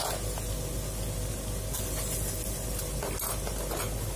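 A quiet kadhai of hot mustard oil with spices, giving a few faint soft crackles and clicks over a low steady hum.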